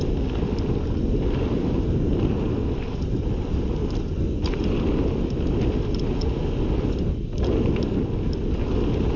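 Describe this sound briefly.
Heavy wind noise buffeting the microphone of a body-mounted camera on a fast mountain-bike descent, mixed with tyre noise on dirt and light clicks and rattles from the bike.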